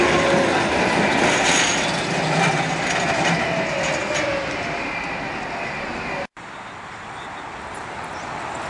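Breda low-floor tram running past close by and drawing away, a rumble of wheels on rails with faint whining tones that slide down in pitch. About two-thirds through the sound cuts out for an instant and gives way to quieter, steady street noise.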